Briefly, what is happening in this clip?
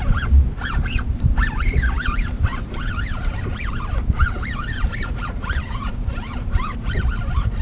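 Spinning reel being cranked to bring in a hooked fish, with a rapid run of small gear clicks and whirring, over steady wind rumble on the microphone.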